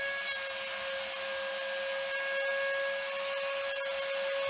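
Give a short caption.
Woodworking power tools working pine.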